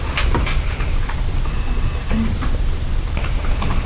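Scattered light clicks and ticks at irregular intervals over a steady low hum.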